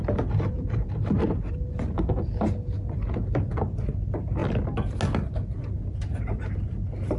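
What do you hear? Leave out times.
Scattered clicks and knocks of a Cadillac CTS's plastic windshield cowl panel being handled and pressed into place.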